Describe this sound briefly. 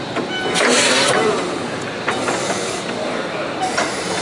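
Forklift running while being manoeuvred, its drive and mast hydraulics giving a steady hiss with a faint whine that comes and goes, and a few sharp clunks and knocks.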